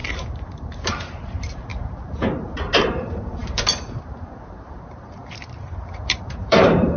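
Wire cutters snipping the fan motor's wire leads short: a series of sharp clicks and snips, the loudest near the end with a brief ring.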